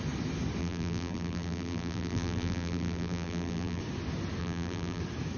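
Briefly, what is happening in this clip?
Intermodal freight train of pocket wagons loaded with lorry trailers passing close by at speed: a loud, steady rumble of wheels on the rails.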